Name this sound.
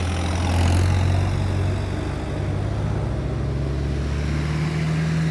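tractor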